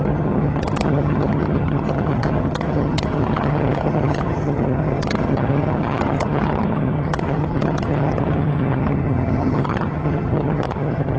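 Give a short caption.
Large fireworks display going off continuously: a steady low rumble under many sharp bangs and cracks, close together.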